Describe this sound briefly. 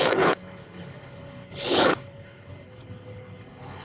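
Small magnetic metal balls being moved over a laminated board by hand: four short scraping rushes, each swelling and ending in a sharp stop as the ball comes to rest or snaps against another.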